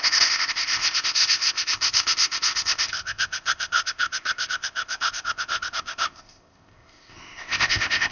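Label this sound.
rotary tool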